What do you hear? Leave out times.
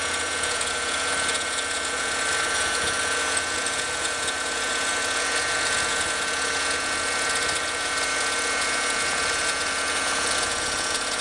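Longarm quilting machine stitching steadily: its motor runs with a constant high whine over the mechanical chatter of the needle and hopping foot.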